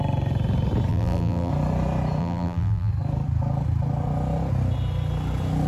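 Motorcycle engine running steadily, its exhaust note heard close up.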